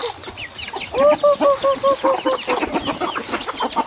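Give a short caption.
Chickens clucking and roosters crowing in a farmyard flock as they are fed.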